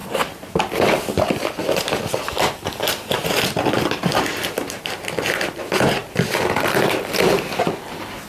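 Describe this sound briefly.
A cardboard shipping box being opened by hand: irregular tearing, crinkling and rustling of the box and its packaging.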